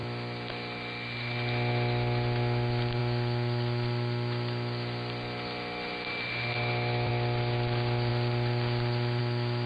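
Dead air on a shortwave AM broadcast signal: a steady low hum with a ladder of overtones over hiss and static, with no programme on the carrier. The whole signal fades down and swells back up twice as the reception fades, with a few faint static clicks.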